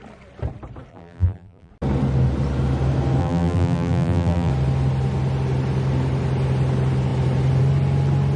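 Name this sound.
motorboat engine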